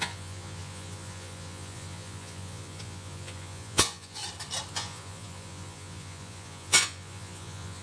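Lotus root and pork stir-fry sizzling in a metal wok over a steady low hum, as a metal spatula stirs it and clinks against the wok a few times; the dish is cooked through. The sizzle cuts off suddenly near the end.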